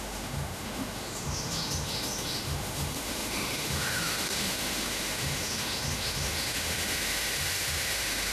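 Outdoor background noise with a small bird calling a quick run of four or five high notes, twice, a few seconds apart. A single sharp click comes near the middle, and a broad rushing noise swells near the end.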